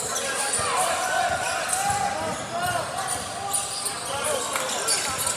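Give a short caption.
A basketball bouncing on a hardwood gym court during play, under steady chatter from players and spectators, with a few brief high squeaks.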